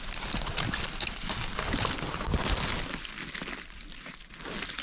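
Footsteps crunching through dry forest litter, with irregular crackles and snapping twigs and one sharper snap about halfway through. The footsteps go quieter for a moment near the end.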